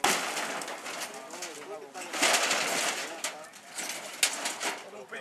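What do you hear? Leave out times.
Crackling and snapping of dry brush, branches and debris, coming in loud spells between quieter ones, with voices faintly behind.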